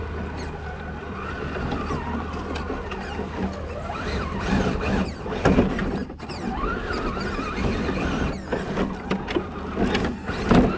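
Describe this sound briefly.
Scale RC crawler's electric motor and geared drivetrain whining, the pitch rising and falling with the throttle.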